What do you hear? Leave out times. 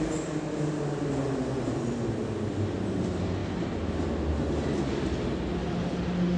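Moscow Metro train braking into the station.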